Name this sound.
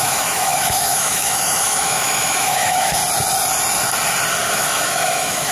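hair dryer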